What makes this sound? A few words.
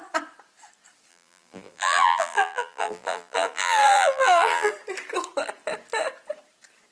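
laughter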